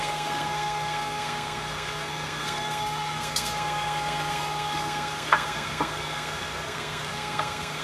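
The blower fan of an inflatable T-Rex costume runs with a steady hum and a thin whine. A few light clicks come about halfway through.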